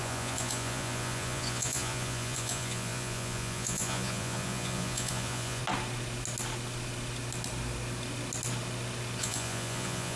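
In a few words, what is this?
computer keyboard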